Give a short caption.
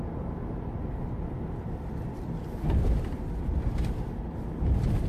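Car driving slowly through city traffic, heard from inside the cabin: a steady low engine and road hum. A few dull thumps break it.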